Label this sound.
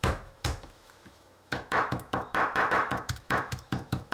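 knife chopping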